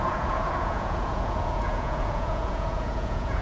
Heide, Dresden, Deutschland - Wolf, Wölfe Heulen!?
ein wirklich beeindruckendes Wolfs-singen, mit jungen Wölfen, wie erklärt wurde.
das tonschnipsel ist original, ohne bearbeitungen. man hört schön den regen. ist vom jörg "düse" düsterhöft er ist begeisterter hobbyornithologe und hat das quasi "mitgenommen" als beifang. dresdner heide, zw. langebrück/radeberg, gehört ri. radeberg/arnsdorf. ende märz um sechse :-)